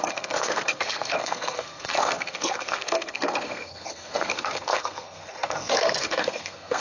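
Molded plastic grille of a 1994 Chevy pickup being worked off by hand: scattered clicks, knocks and scraping of plastic on plastic as the turn signal lamp housings are passed through the grille.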